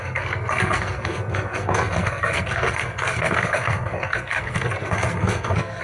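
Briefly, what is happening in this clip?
Puto batter being mixed by hand in a bowl.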